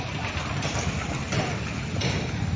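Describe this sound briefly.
Street traffic: a van and small cars driving slowly along a wet gravel road, a steady mix of engine and tyre noise.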